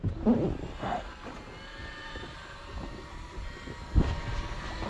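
Small boat's four-stroke outboard motor running steadily, a low rumble with a thin steady whine above it. Sharp knocks about half a second in, about a second in and just after four seconds in stand out above it.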